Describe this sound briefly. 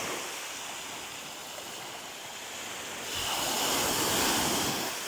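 Small sea waves breaking and washing up a pebble beach.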